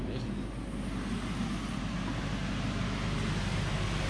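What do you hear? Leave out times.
Engine-room ventilation blowers running with a steady whir over a low hum.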